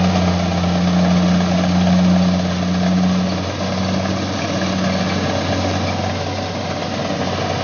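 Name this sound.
combine harvester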